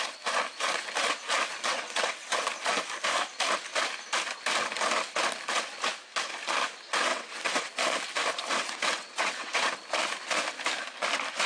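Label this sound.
snapping vegetation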